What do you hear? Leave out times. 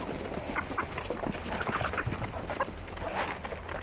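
Chickens clucking, many short calls one after another.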